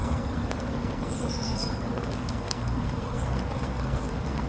Mowbray St, Newcastle upon Tyne, UK - Plantation woodland - City Stadium
Birdsong and falling rain in small area of woodland at the City Stadium, Newcastle upon Tyne. Recorded on a Tascam DR-05 as part of Tyneside Sounds Society Record-A-Thon on 13th October 2019.